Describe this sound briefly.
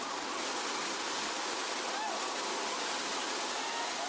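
Thousands of plastic rubber ducks pouring out of tipped containers into canal water.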